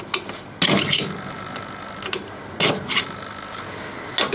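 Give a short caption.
Thin steel rod scraping and prodding at the sawn-through remains of a broken stud inside a thread chaser.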